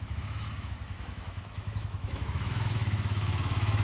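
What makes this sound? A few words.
engine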